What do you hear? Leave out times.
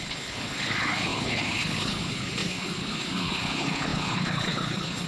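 An engine passing by.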